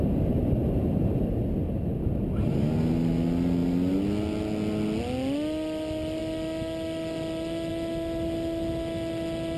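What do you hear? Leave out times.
Hacker A30L brushless electric motor and propeller on a Maxi Swift flying wing, heard on board with wind rushing over the microphone.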